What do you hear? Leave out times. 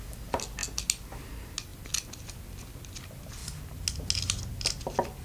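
Aluminium standoffs being handled and threaded onto screws sticking out of a plastic hub pulley.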